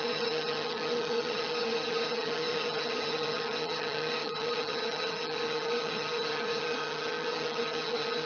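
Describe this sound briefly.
A LowRider CNC's trim router runs steadily at its lowest speed setting, its single-flute upcut bit cutting MDF. The result is an even, constant whine with a few fixed tones over a rushing noise.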